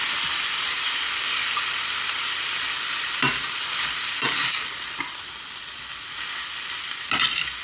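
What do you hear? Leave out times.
Hot stainless steel frying pan sizzling as soaked glass noodles (sotanghon) go in among the green beans and shrimp.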